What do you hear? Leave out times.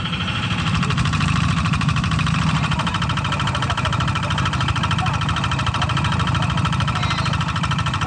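Engine-driven irrigation water pump running steadily, with water gushing from its outlet pipe.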